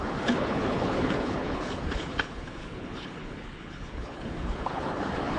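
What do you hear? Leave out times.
Surf on a sandy beach mixed with wind on the microphone.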